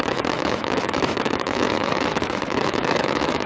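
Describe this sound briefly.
Aerial fireworks display: a rapid, continuous barrage of shell bursts and crackling stars.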